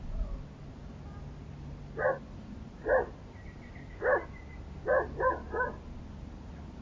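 A dog barking six times, the last three barks in quick succession.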